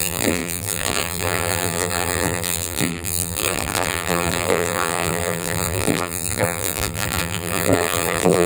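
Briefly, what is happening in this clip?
Reformed gym chalk blocks crunching and crumbling as hands squeeze them into loose powder: an uneven run of dry crackles and soft crunches, some louder than others.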